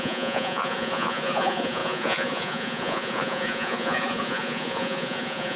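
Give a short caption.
Cardboard and paper being handled on a tabletop: a few sharp light taps and knocks, over a steady electrical-sounding hum.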